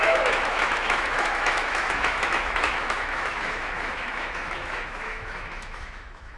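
Audience applauding, a dense clatter of many hands clapping that fades away gradually and then cuts off abruptly near the end.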